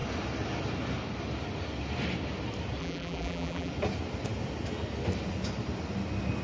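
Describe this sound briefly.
Passenger train running along the track, heard from an open coach doorway: a steady rumble of wheels on rails with scattered sharp clicks and knocks.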